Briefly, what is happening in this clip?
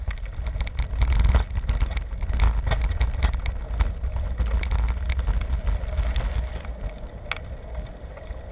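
A bicycle being ridden.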